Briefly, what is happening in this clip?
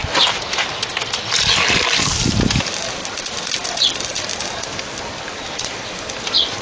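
The pan's fried vegetable base, rinsed out with broth, is poured into a large steel stockpot of borscht.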